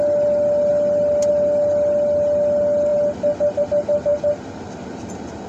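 Car parking-sensor warning beeper: a single high beep held as one continuous tone for about three seconds, then fast repeated beeps, about five a second, that stop shortly after. The continuous tone means an obstacle is very close.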